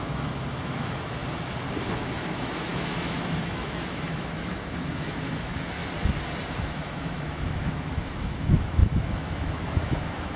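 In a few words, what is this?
ocean surf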